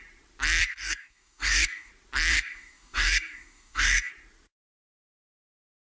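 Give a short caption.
Mallard ducks quacking.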